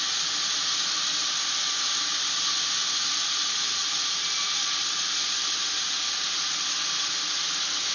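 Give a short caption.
Trolley band-saw mill running steadily, its blade cutting a log carried on the trolley: a loud, even hiss that holds without a break.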